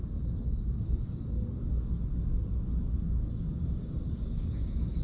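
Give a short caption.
Outdoor nature ambience.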